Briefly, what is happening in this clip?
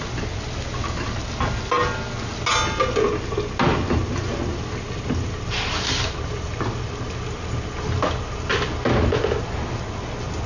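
A metal spoon stirring and scraping in a steel kadai, clicking and knocking against the pan many times, as onions and chopped tomato fry in oil with a steady low sizzle.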